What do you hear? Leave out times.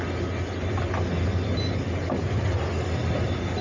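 Towboat's engines running at low speed with a steady low hum.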